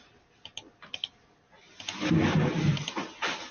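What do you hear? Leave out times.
Computer mouse clicking.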